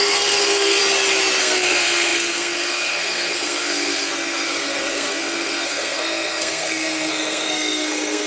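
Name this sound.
power saw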